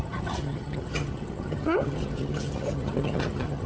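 A dog yelps once, a short sharply rising cry about two seconds in, over faint clicks of a fork and eating sounds.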